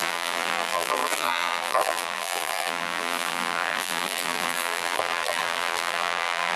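Firewood being chopped by hand: several sharp blade strikes into wood, unevenly spaced.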